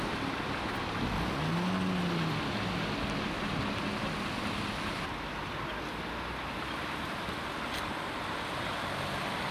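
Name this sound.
truck engine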